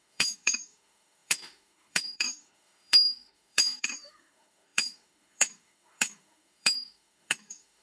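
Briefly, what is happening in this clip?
Blacksmith's hand hammer striking iron on a small anvil, hammering out a sickle blade.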